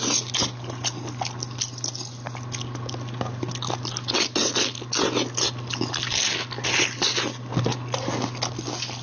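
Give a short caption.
Close-miked eating of spiced sheep's head: chewing and biting into the meat, with frequent irregular crunches and sharp clicks, over a steady low hum.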